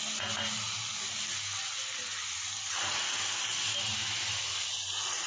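Hot ghee tadka of cumin, mustard seeds and curry leaves sizzling on freshly poured cooked moong dal in a steel bowl. The steady hiss swells about three seconds in as a ladle stirs the tempering in.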